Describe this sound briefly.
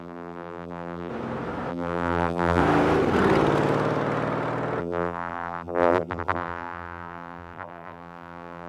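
Mercedes-AMG C217 S63 Coupé twin-turbo V8 through a loud MEC Design stainless steel aftermarket exhaust.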